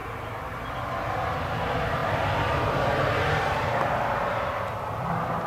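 Engine noise of a passing vehicle: a broad rushing sound over a low hum that swells to a peak about halfway through, then fades.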